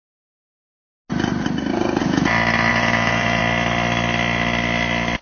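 A motor running with a steady, fixed-pitch hum. It starts suddenly, grows rough at first and then settles, and cuts off abruptly after about four seconds.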